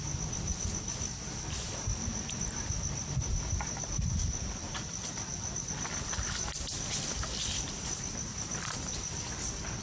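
Insects trilling: a steady, high, rapidly pulsing chirr. Short knocks and rustles of twigs, the loudest about three and four seconds in and a pair of sharp clicks about six and a half seconds in, come from a baby monkey climbing through the dry branches.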